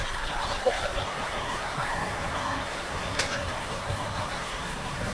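Open-air stadium ambience: a steady low hum and a few faint distant voices. A small bird gives a quick trill of about ten high chirps right at the start, and there is a single sharp click about three and a half seconds in.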